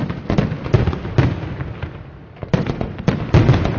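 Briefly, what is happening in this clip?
Aerial firework shells bursting in quick succession, sharp booms and cracks over a rolling rumble.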